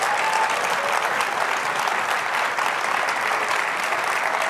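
Large conference audience applauding steadily: a dense patter of many hands clapping.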